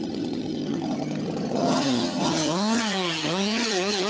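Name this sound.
chainsaw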